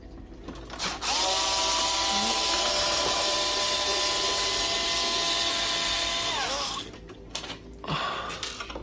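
Cordless screwdriver running steadily for about five seconds, backing a housing screw out of a coffee machine; its motor whine drops in pitch as it stops. A few light clicks and knocks follow near the end.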